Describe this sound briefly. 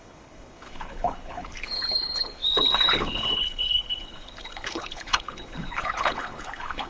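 Canoe paddle strokes.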